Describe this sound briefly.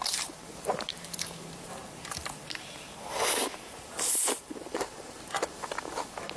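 Close-miked eating of soft cream cake: wet chewing, lip smacks and many small mouth clicks, with a few louder, longer noisy bursts.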